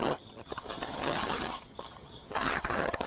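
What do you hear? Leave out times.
A person biting and chewing a block of soft, snow-like white ice, each bite a crisp crunch, in an irregular run of many bites.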